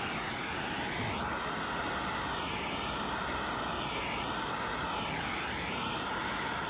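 Hose-fed plumbing torch burning with a steady rushing hiss while it heats a brass fitting for soldering. Its tone sweeps up and down over and over as the flame is moved up and down along the fitting to heat it evenly.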